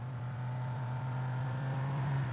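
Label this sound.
car engine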